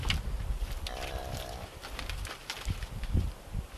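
A short, low moo from cattle, about half a second long, a little over a second in, over low rumbling noise and a few soft knocks.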